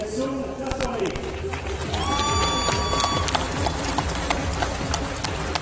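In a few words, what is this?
applause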